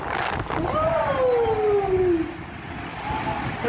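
Storm wind and heavy rain against a high-rise window, a steady rushing noise. A long tone glides downward in pitch from about a second in, and the storm sound is quieter after that.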